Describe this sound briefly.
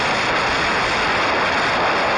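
Loud, steady rush of wind on the microphone of a camera mounted outside a moving car, an even noise that covers any engine or tyre sound.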